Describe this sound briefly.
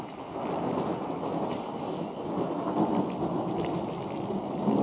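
Thunder.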